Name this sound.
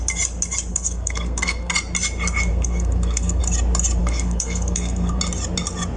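spoon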